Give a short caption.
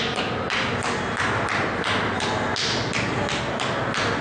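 Paida slapping on a bald scalp.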